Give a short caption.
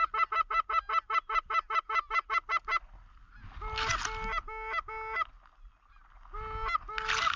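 Goose calling.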